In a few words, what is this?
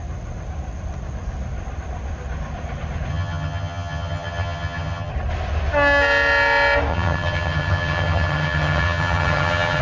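train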